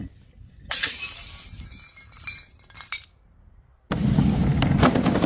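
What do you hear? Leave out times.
About a dozen separate crashes as bottles and other objects dropped from a height hit paving and break. Glass shatters and shards clink, and each crash dies away before the next.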